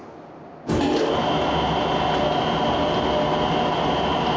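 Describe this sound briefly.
Small turret lathe: two sharp knocks as it is set.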